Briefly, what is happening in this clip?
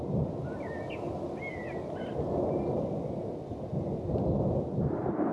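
Thunder rumbling in several rolling swells.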